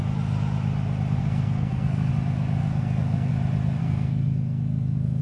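Off-road SUV's engine running steadily under load as it pulls up a heavy wet-snow-and-sand climb, with a constant low drone and a churning noise over it.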